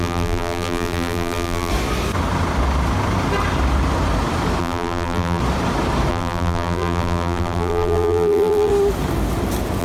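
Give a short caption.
Steady street traffic noise.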